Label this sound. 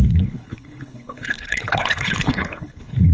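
water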